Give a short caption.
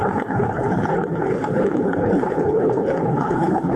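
Underwater bubbling and gurgling from air escaping a surface-supplied breathing hose's regulator, heard muffled through a submerged camera, a dense crackle dotted with small pops.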